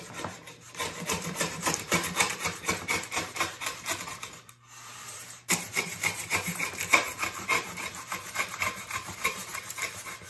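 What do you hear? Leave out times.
A wooden hand plane cutting pine in a run of rhythmic scraping strokes.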